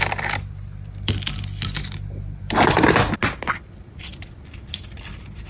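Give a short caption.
Small plastic beads and charms clattering and clicking as a hand rummages through a clear plastic storage drawer.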